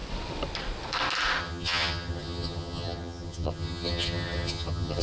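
Light taps and clicks, with two short scraping sounds about one and two seconds in.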